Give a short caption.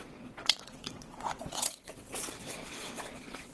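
Close-miked chewing and crunching: a person eating crispy fried sweet-and-sour pork (guobaorou), with many small crunches and mouth clicks throughout.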